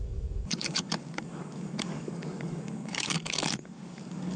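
Close handling noise: sharp clicks and crackly rustles from a shotgun and camera being moved about in dry grass. A cluster comes about a second in, and a louder rustling burst comes near three and a half seconds. Before that, a low wind rumble on the microphone cuts off abruptly.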